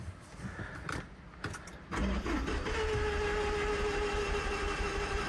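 A flood-damaged 2021 Range Rover's engine starting about two seconds in, after a few light clicks. It catches at once and settles into a steady idle with a steady high tone running over it.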